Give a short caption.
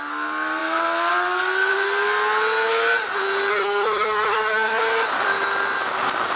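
Yamaha R6's inline-four engine at a low idle.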